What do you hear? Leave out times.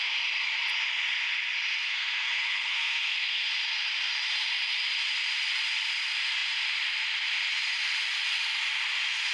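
Eurofighter Typhoon's twin EJ200 jet engines howling loud and steady as the jet passes along the runway.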